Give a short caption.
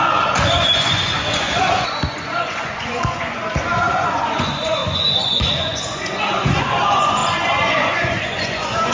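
Volleyballs being struck and bouncing in a large gym: sharp slaps at irregular intervals.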